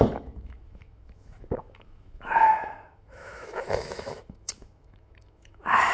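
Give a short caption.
A man eating close to the microphone: chewing and mouth sounds, broken by four short, loud breathy sounds.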